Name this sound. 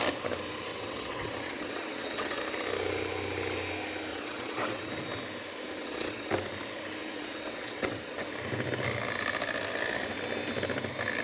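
hand mixer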